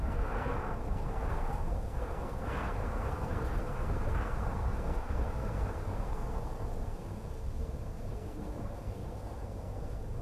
wind gushing through a narrow gap of a sliding door. metal sheet balcony wall bends in the wind. wooden wind chime on the neighbor's balcony. (roland r-07)